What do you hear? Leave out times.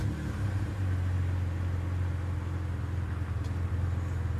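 2006 BMW 330i's N52 straight-six, fitted with an Active Autoworke Signature exhaust in place of the muffler, warm-started.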